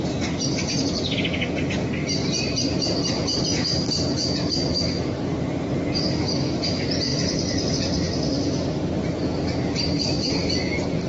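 Songbirds singing: several high, rapid trilled phrases of a few seconds each, with short pauses between, over a faint low rumble.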